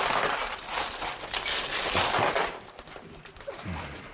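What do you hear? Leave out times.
Loose plastic LEGO Technic pieces spilling out of their box and clattering together, with rattling and scraping as the pieces and box are handled.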